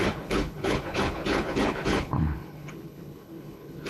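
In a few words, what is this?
screwdriver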